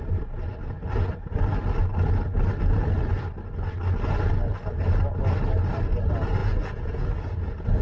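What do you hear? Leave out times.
Motorcycle engine running at a steady road speed under heavy wind buffeting on the microphone, with road noise. The loudness rises and falls in gusts.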